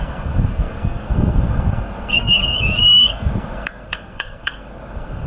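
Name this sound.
whistling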